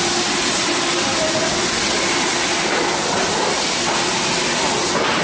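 Rotary carbonated drink filling machine running, with a steady loud hiss and faint steady machine tones underneath. A brief, brighter surge of hiss comes about five seconds in.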